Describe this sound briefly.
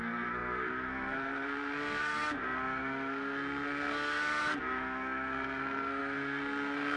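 In-car sound of a Ferrari 458 GT2's V8 racing engine under hard acceleration. Its note climbs, with a drop at each quick upshift.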